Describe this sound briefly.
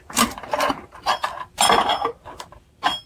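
Steel cam timing chain of a Yamaha 1.8L watercraft engine clinking and rattling against the sprocket and head in irregular bursts as it is handled while the engine is turned by hand toward top dead center on number one.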